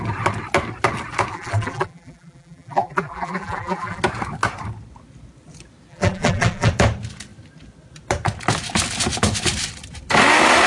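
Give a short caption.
Stick blender mixing cold process soap batter in short bursts.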